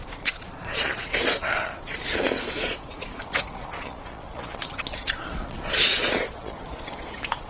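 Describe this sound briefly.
Close-miked eating sounds of a woman biting into and chewing a sauce-glazed braised chicken leg: wet chewing with many sharp mouth clicks and lip smacks.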